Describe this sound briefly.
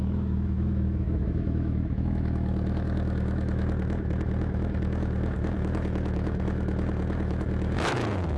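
Suzuki Hayabusa inline-four engine idling through a pair of used Jardine aftermarket silencers.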